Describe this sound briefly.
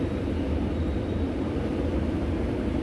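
Out-of-service Line 4 electric subway train running through the station without stopping: a steady rumble of wheels on the track, heard through the closed platform screen doors.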